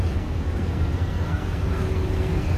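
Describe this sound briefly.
Steady low outdoor rumble of wind and distant traffic.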